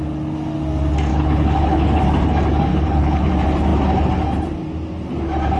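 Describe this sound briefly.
Cat 305E2 mini excavator's diesel engine running steadily as the boom and bucket are worked.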